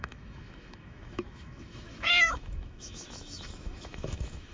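Ginger stray cat meowing once, a short call about halfway through.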